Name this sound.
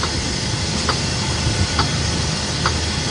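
ride car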